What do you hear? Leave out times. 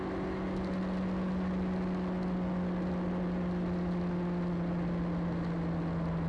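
Motorcycle engine running steadily at cruising speed on the open road, mixed with wind and tyre noise.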